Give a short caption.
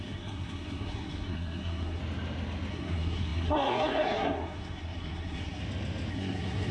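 Norfolk Southern diesel-electric locomotives leading a double-stack intermodal train, their engines running with a steady low rumble that grows louder as the train approaches.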